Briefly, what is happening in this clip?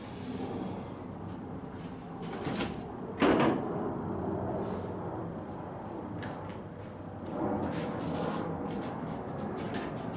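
Irregular clunks, knocks and scrapes of tools and objects being handled, set down and moved about in a garage workshop, with no power tool running.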